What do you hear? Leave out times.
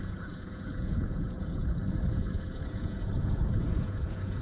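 Low rumbling wind-and-water noise on an open boat, with a faint steady hum throughout.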